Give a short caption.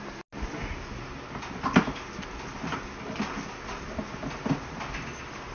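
Hard plastic parts of a children's electric ride-on motorbike clicking and knocking as they are handled and fitted together.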